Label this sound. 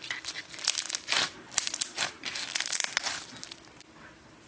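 slime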